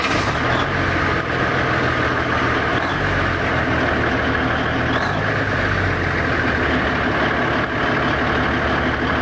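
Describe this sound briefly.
A heavy truck engine running steadily, starting abruptly.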